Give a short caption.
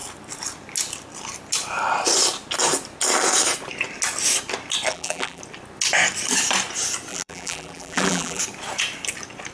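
Close-miked chewing and biting of spicy braised monkfish (agujjim) with bean sprouts: a steady run of small clicking mouth sounds.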